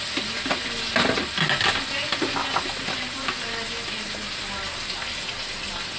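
Vegetable stew simmering and sizzling steadily in a non-stick pan, with a quick cluster of sharp knocks and clinks about a second in.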